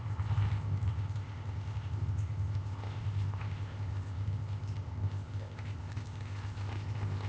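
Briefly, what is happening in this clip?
Twin-tub washing machine's wash tub running: a steady motor hum with water sloshing as it churns a heavy quilt in soapy water.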